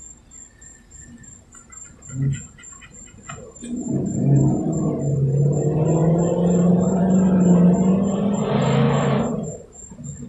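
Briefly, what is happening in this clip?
A coin scratching the latex coating off a scratch-off lottery ticket in short, repeated strokes.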